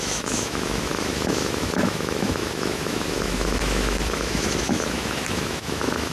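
Calico cat purring steadily, with a few short clicks.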